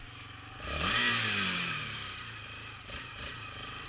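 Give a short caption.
Yamaha Raptor 350 ATV's single-cylinder four-stroke engine idling steadily.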